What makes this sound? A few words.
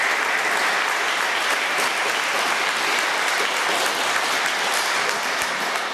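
audience applause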